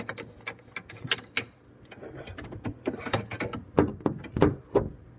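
Wrench tightening a brass compression fitting, a run of irregular metallic clicks as the tool grips and turns the nut.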